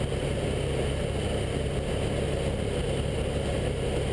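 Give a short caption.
Helicopter in flight heard from inside the cabin: engine and main rotor running at a steady pitch, a loud constant low hum that does not change.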